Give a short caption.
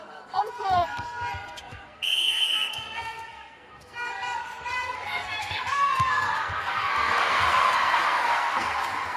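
Indoor netball match sound: shoes squeaking and feet and ball thudding on a wooden sprung court, with players' calls echoing in the hall.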